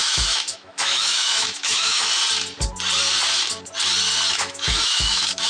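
Cordless impact driver hammering in repeated bursts about a second long, each opening with a rising whir, as it breaks loose the cylinder head bolts on a Toyota 4A-GE engine.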